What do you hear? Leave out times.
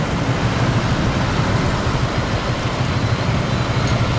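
Steady road-traffic noise with a low rumble.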